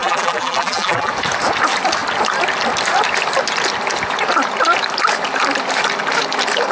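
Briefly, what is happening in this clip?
Several vizsla puppies lapping and slurping soaked kibble mush from a stainless steel pan, an irregular run of quick wet smacks and clicks.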